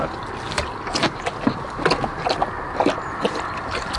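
Cane Corso lapping water from a stainless steel bowl: irregular wet laps and clicks, about two a second.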